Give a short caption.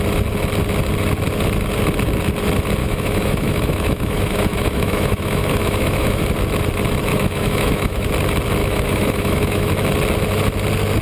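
Motorcycle engine running steadily at highway cruising speed, its tone creeping slowly higher, under a constant rush of wind and road noise.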